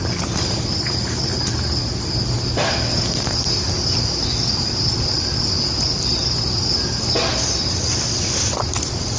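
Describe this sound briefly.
Steady outdoor chorus of insects trilling, with a few sharp clicks now and then.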